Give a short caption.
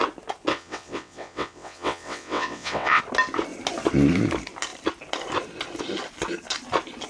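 Close-miked eating sounds: a man chewing mouthfuls of bibimbap with raw kohlrabi salad and slurping spicy ramen noodles, with many wet mouth clicks and smacks.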